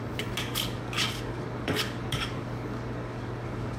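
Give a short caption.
Metal fork clinking and scraping on a plate as pancit noodles are gathered up.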